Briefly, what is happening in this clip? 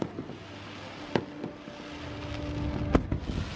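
Fireworks show.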